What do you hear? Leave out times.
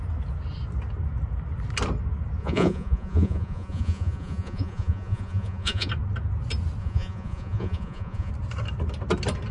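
Scattered metallic clicks and knocks as a coilover strut is worked into the steering knuckle and its first bolt is fitted, over a steady low hum.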